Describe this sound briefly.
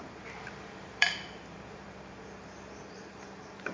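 Metal ladle clinking against the aluminium cooking pot and glass serving bowl as curry is ladled out: four light clinks.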